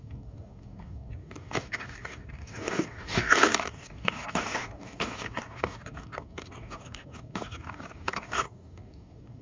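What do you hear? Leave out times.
Intermittent work noises on a metal rain gutter and its long replacement screws: scrapes, clinks and knocks.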